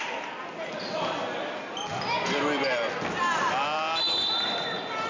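Spectators in a school gymnasium shouting and calling out during a basketball game, with a basketball bouncing on the court floor. A referee's whistle sounds briefly about four seconds in.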